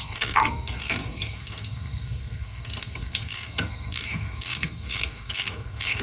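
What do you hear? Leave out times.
Hand ratchet wrench with a socket clicking as a bolt is turned into the tractor's rear housing. The clicks come in quick back-and-forth strokes, in short runs separated by pauses.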